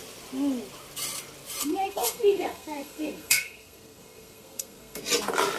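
Metal strainer and spatula scraping and clinking against a non-stick pan as drained instant noodles are tipped into curry broth and stirred. Short squeaky scrapes and a few sharp clinks, the sharpest about three and a half seconds in.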